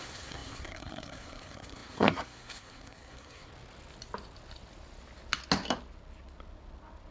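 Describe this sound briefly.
Thin metal LED backlight strips from a flat-screen TV being handled over a scrap-covered bench.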